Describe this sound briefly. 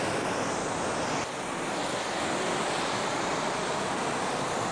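Pressure washer jet spraying water onto a car's body, rinsing off the soap foam: a steady hiss of spray on the panels that shifts abruptly a few times.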